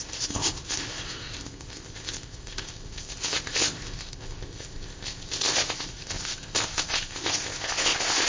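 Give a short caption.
Plastic packaging being handled, crinkling and torn open, with scattered sharp clicks and taps from handling.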